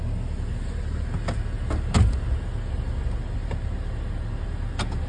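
Clunks and knocks of people climbing into the back seats of a car, the loudest about one and a half seconds in, over a steady low rumble in the cabin.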